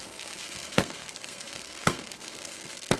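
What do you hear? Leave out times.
Aerial fireworks bursting overhead.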